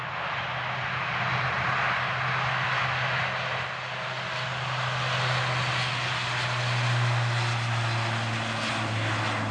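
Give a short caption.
Airbus A400M's four Europrop TP400 turboprops at take-off power during the take-off roll: a loud, steady rush of engine and propeller noise over a low propeller drone.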